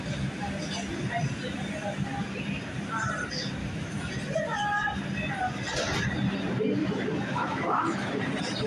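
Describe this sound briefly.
New York City subway train running.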